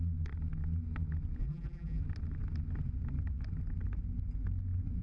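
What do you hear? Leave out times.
Side-by-side UTV's engine running steadily, heard from inside the cab, its pitch shifting a little with the throttle as it drives over a rutted dirt trail. Scattered short knocks and rattles come through throughout.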